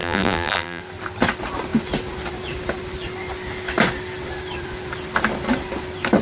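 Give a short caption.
Groceries being handled and set down: plastic packets rustling and goods such as glass bottles and cans knocking and clinking, several sharp knocks.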